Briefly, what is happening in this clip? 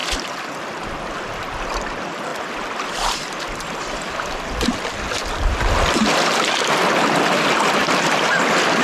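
Fast river current rushing past a gravel bank.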